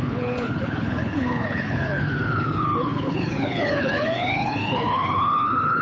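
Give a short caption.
An emergency vehicle's siren wailing, its pitch rising and falling slowly through about two full sweeps, over the steady noise of passing road traffic.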